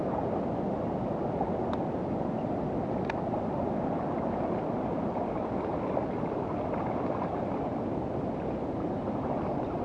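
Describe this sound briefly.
Steady gurgling wash of lake water lapping at the shore, mixed with wind on the microphone, with a few faint ticks.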